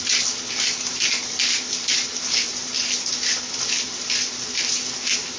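Pepper mill being twisted to crack black pepper, a gritty grinding rasp repeating about twice a second, with a faint steady hum underneath.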